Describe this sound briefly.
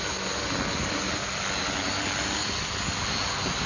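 Rotors and brushless motors of a JMRRC X1000 agricultural sprayer multirotor drone running steadily as it hovers low and descends to land. The noise is loud and even, with a faint high whine over it.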